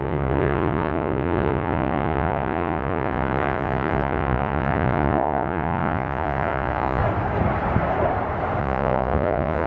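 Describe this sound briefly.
Jet noise from a Belgian Air Force F-16's single turbofan engine, loud and continuous as it flies its display.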